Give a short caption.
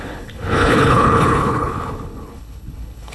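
Two long rushes of breath-like noise.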